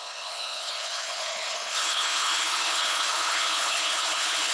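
Makita cordless drill in drilling mode, running a countersink drill bit into a softwood board with a steady motor whine. About two seconds in the sound gets louder and its pitch shifts as the bit bores deeper.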